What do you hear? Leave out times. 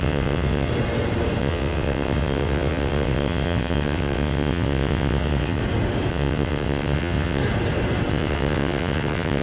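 Union Pacific double-stack container train's cars rolling past: a steady, loud rumble of steel wheels on rail.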